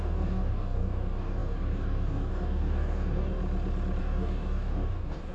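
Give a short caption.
A four-wheel-drive vehicle's engine running as it drives slowly over dirt tracks. Its low note steps up and down several times.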